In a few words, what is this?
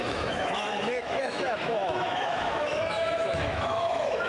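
basketball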